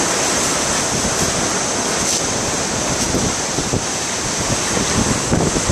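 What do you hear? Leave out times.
Large storm waves breaking and foaming over a rocky shore, a continuous heavy rush of surf. High wind buffets the camcorder's microphone throughout with low gusty thumps.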